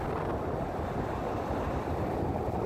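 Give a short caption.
Steady wind rush on the microphone with the road noise of a moving car.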